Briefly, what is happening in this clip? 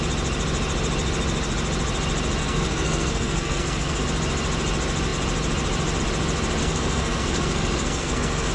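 Helicopter in flight, its engine and rotor making a loud, steady drone that does not change.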